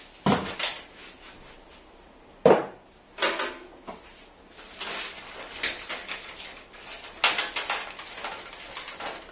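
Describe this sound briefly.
Handling of a computer case: scattered clicks and knocks of panels and parts being moved.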